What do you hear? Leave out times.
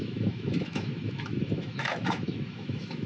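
MSI graphics card being pushed into a PC motherboard's PCIe slot: low rubbing and handling noise with several sharp clicks and knocks as the card and its bracket are seated in the case.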